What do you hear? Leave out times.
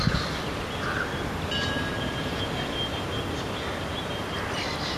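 Wild birds calling over a steady outdoor hiss.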